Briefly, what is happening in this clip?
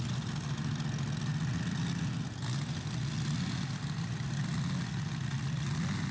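Moki radial engines of giant-scale RC F4U Corsair models running at a steady idle.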